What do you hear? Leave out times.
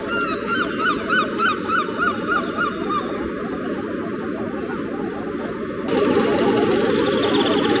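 A gull calling.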